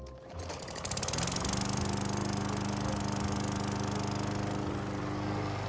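Push lawn mower's small gasoline engine starting up about half a second in, then running steadily with an even, fast pulse.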